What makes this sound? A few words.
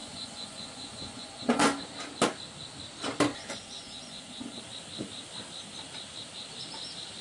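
metal parts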